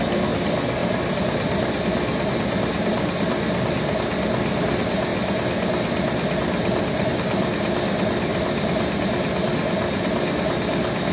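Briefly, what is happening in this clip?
Bertoli HA33037 high-pressure homogenizer running: a steady mechanical drone with hiss from its pump and homogenizing valve.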